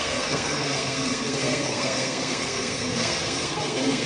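Indistinct background voices of people over a steady hum.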